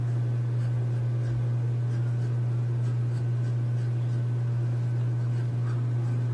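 Steel nib of a Manuscript pen scratching across notebook paper in short strokes as letters are written, faint over a steady low hum.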